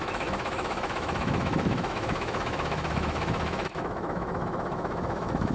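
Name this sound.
dump truck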